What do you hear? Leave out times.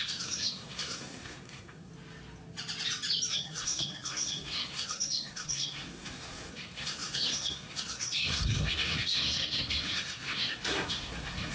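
Zebra finch bathing in shallow water: repeated bursts of rapid wing-fluttering and splashing with short pauses between them.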